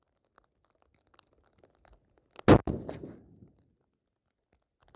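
Thompson Center Compass .308 bolt-action rifle fired once, about two and a half seconds in: a sharp crack with a tail that dies away over about a second. A second shot begins right at the end.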